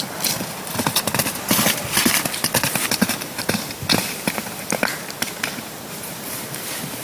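Welsh cob foal's hooves galloping on wet turf: a quick, irregular run of hoofbeats, thickest in the middle and dying away about four and a half seconds in as she moves off.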